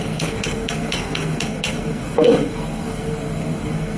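Small metal spatula tapped lightly against the rim of a small plastic chemical jar: eight quick clicks at about four a second, then a single louder knock a little after halfway.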